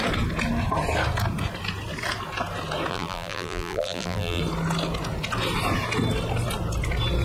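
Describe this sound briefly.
Close-up eating sounds of two people eating rice and curry by hand: wet chewing and lip smacking, with fingers squishing and mixing rice on the plates, in many small clicks over a low hum.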